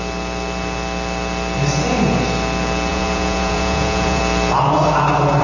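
Steady electrical mains hum with a row of buzzing overtones. Over it, a man's voice is heard in short snatches, once around one and a half seconds in and louder about four and a half seconds in.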